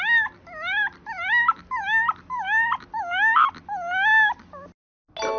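A puppy gives a quick run of high-pitched yelping whines, about two a second, each one dipping and then rising in pitch. The calls stop about five seconds in, and a bright ringing chime starts near the end.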